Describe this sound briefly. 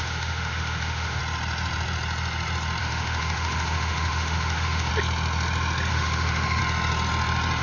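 Farm tractor's diesel engine running steadily under load while it pulls a rotavator that tills the soil, with a steady whine above the engine. It grows louder as the tractor draws near.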